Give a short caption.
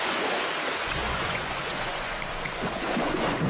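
Water rushing and splashing under a kiteboard as it skims across choppy water, heard through the action camera's microphone.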